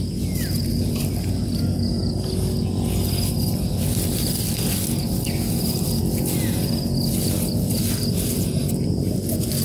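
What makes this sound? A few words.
rooster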